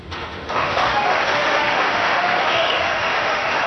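Debate hall audience applauding loudly, swelling up within the first second.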